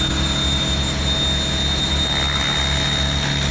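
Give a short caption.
Electric Mikado Logo 600 RC helicopter in flight.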